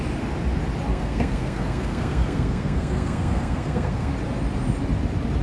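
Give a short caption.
Street traffic at a busy city intersection: a steady low rumble of car engines and tyres.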